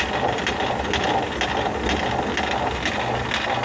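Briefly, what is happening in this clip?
Water-powered stone grist mill grinding corn: a steady low rumble from the turning millstone.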